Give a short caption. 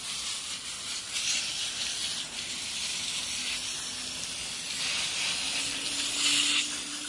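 Water from a garden hose spray nozzle blasting onto a 5.3 V8 engine block: a steady hiss with splashing that shifts in strength as the spray moves over the engine, rinsing off oven-cleaner degreaser.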